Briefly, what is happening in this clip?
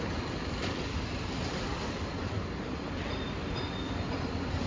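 Steady city street noise: a low rumble of traffic.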